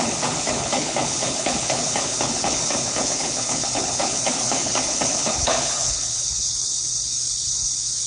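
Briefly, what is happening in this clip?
Tracked aerial work platform running and moving on its rubber crawler tracks: a steady machine noise with a high hiss.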